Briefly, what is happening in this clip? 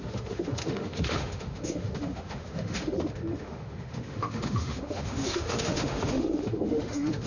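A loft full of racing pigeons cooing continuously, with a few short sharp knocks among the cooing.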